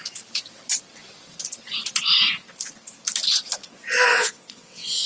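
Trading cards being handled, with faint clicks and rustles, a few soft breathy noises, and a short vocal sound from a child about four seconds in.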